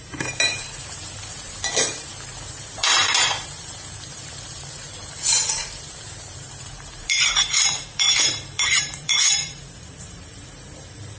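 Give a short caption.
Kitchenware clinking and knocking against an aluminium cooking pot.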